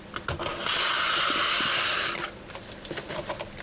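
Hands handling a tin of watercolour pencils and its packaging: a knock, then a steady sliding rustle lasting just over a second, followed by a few light clicks.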